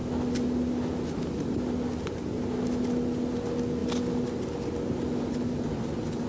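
Steady low mechanical hum with a droning tone that fades and returns, with a few faint sharp ticks over it.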